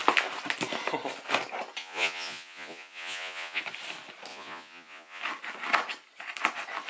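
Clear plastic stretch wrap and packing tape being cut with a knife and peeled off a cardboard box: irregular crinkling and crackling with scratchy scrapes against the cardboard.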